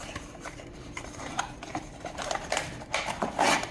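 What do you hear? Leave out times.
Hands unpacking a multitool and its packaging: a cardboard box, a nylon pouch and a small plastic bit case handled against a tabletop, with scattered rustles, scrapes and sharp clicks.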